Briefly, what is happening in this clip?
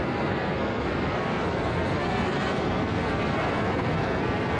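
Heavy sea surf breaking and churning against limestone cliffs, a continuous rushing wash of water, with wind buffeting the microphone.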